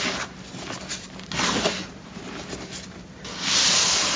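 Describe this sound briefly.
Hands crushing and crumbling blocks of gym chalk in a bucket of loose chalk powder: faint gritty crunching and rustling, with a few louder hissing bursts as handfuls are squeezed and sifted.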